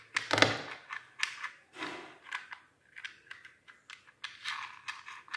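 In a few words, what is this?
mini fan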